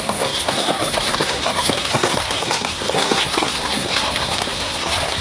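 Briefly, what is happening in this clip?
Horse-drawn carriage on the move: hooves clip-clopping with the rattle of the carriage in a dense run of knocks.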